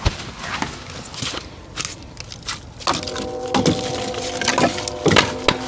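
Split oak and pecan firewood knocking together as pieces are picked up from a woodpile: a few sharp knocks in the second half, over a steady hum that starts about halfway in. Before that, scattered faint crackles from the stick-burner smoker's wood fire.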